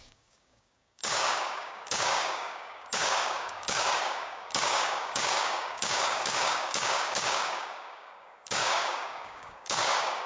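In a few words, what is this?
pistol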